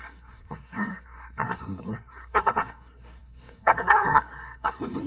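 Bulldog lying on its back, vocalizing in a string of short calls that bend up and down in pitch, the loudest about two and a half and three and a half seconds in.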